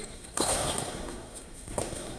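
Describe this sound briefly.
Badminton doubles rally in a large hall.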